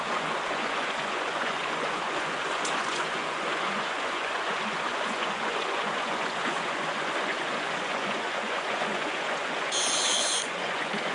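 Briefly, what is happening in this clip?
Shallow river running steadily over stones in a riffle.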